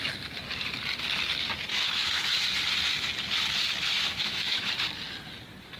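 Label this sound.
crumpled sheet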